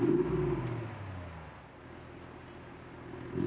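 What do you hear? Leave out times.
Audi SQ8's 4.0-litre V8 TDI diesel blipping the throttle a few times at a standstill.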